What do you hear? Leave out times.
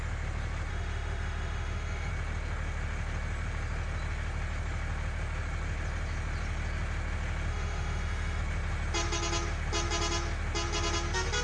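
Steady low hum of a heavy truck engine.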